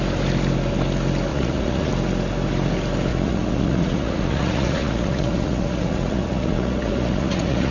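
Sailboat's inboard diesel engine running steadily at constant speed, an even hum with a wash of water and wind noise under it.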